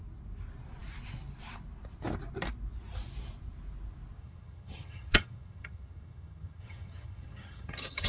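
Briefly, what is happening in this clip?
Clicks and rustles of hands working stiff wires and a twist-on wire connector in a metal electrical box.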